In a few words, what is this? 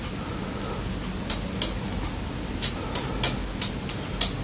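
clicks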